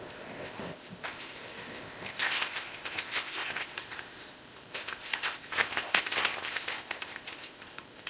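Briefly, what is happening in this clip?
Plastic packaging bag crinkling and rustling while items are handled and lifted out of a cardboard shipping box.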